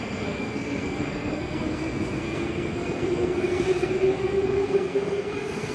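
Moscow Metro train running in the station, its motors giving a whine that rises slowly in pitch and grows louder, then fades near the end, over a steady rumble.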